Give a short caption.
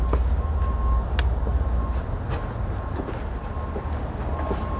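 Steady low rumble of nearby construction work and road traffic.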